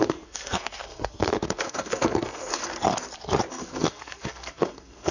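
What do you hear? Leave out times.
Close-miked biting and crunching of frozen ice.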